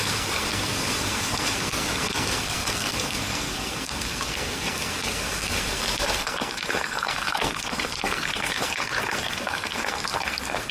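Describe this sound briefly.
Golden retriever puppies lapping and chewing wet food from stainless steel bowls: a continuous patter of small wet smacking clicks.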